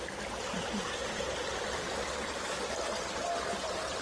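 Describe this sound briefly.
Shallow river water rushing steadily out of concrete culvert pipes and over a stony bed.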